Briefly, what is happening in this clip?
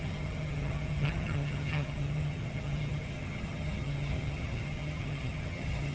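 Diesel engine of a hydraulic excavator running steadily with a low drone as it scoops soil and loads a dump truck.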